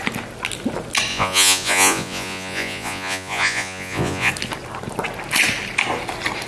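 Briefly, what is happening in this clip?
Close-miked mouth sounds of eating red-braised lamb and rice: chewing and biting, with many sharp wet smacks and clicks and a few longer noisy sucks.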